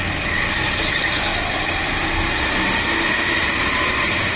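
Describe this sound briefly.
Go-kart engine running at speed around an indoor track, its pitch climbing as the kart accelerates out of corners.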